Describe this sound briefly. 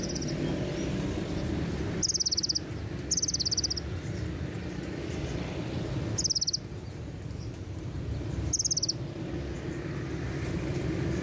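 Caged male Van Hasselt's sunbird (kolibri ninja) singing its sharp, high 'tembakan cililin' phrases.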